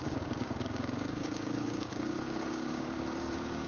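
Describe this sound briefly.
Enduro dirt bike engine running under way.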